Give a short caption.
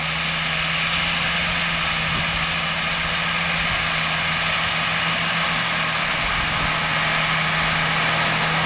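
Diesel engine of a large John Deere row-crop tractor running steadily under load as it pulls a planter, growing louder as it draws near.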